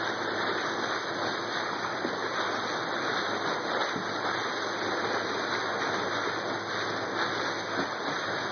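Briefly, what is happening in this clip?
Steady rushing of sea water along a moving boat's hull, an even hiss that does not let up.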